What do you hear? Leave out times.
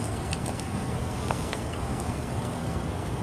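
Steady low rumble, with scattered small clicks and wet taps of a thin knife cutting strips of meat from a sea cucumber laid on a plastic cooler lid.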